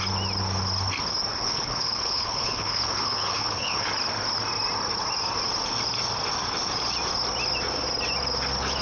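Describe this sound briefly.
Insects chirring steadily at a high pitch.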